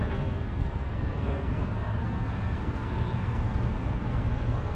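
Steady road traffic noise with a low, even hum from passing and idling vehicles.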